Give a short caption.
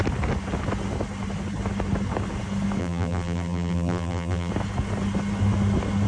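Riding in a moving motor vehicle: a steady low engine drone with frequent rattles and knocks, and wind buffeting the microphone.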